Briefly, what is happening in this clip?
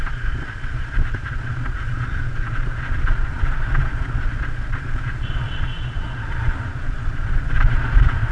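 Wind buffeting the microphone of a camera mounted on a road bicycle descending at speed, a steady low rumble with tyre and road noise.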